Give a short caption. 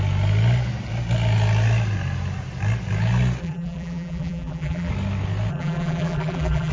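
Off-road 4x4 engine revving again and again.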